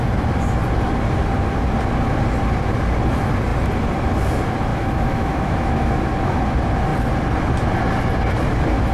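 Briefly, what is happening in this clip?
Hankyu 8300 series electric train heard from inside the car: steady running rumble over the rails with the air conditioning running.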